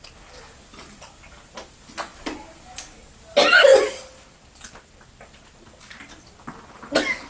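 A child coughing, one short harsh burst about three and a half seconds in, with a smaller one about seven seconds in.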